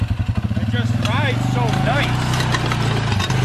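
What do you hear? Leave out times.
ATV engine running and revving.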